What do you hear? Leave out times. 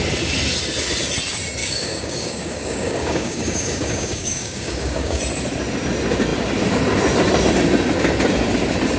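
Cars of a mixed freight train (centerbeam flatcars, tank cars and covered hoppers) rolling past close by: a steady rumble and clatter of steel wheels on the rails, with faint high wheel squeal now and then.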